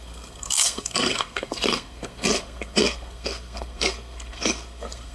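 A kettle-cooked ridged potato chip (Ruffles) being bitten and chewed. A sharp crunch about half a second in is followed by a run of shorter chewing crunches, about two a second, that grow fainter.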